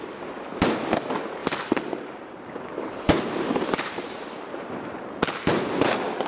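Aerial fireworks bursting overhead: about a dozen sharp bangs at irregular intervals, some close together, over a continuous noisy hiss between them.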